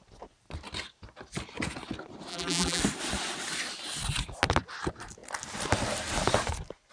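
A cardboard box and its plastic-wrapped contents being handled as a radio-control transmitter is pulled out of its packaging: irregular knocks and scrapes, with two longer stretches of rustling and sliding.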